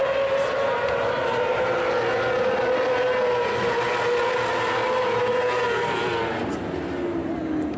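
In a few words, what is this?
race car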